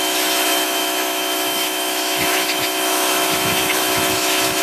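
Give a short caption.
Pressure washer running, its jet spraying water onto a metal suspension strut leg to blast off paint-stripper-softened grime: a steady hiss of spray over a steady machine hum.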